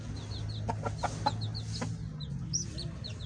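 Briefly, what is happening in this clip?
Domestic chickens clucking repeatedly, with a steady run of short high chirps through the whole stretch.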